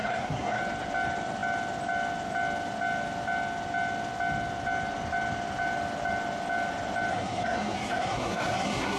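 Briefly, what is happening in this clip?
A JR West 221 series electric train clattering past over the rail joints. A level-crossing warning bell follows with a rapid, even ringing.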